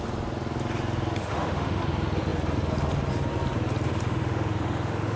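An engine runs steadily at low speed, with a low, even hum throughout. A few faint splashes come from a monkey wading in a water-filled jar.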